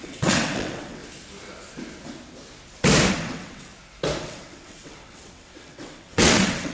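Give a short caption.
Kicks smacking into handheld focus pads.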